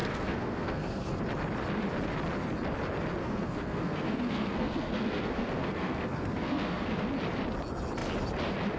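Wind rushing over the camera microphone mixed with mountain bike tyres rolling over a dirt trail, a steady loud rumble.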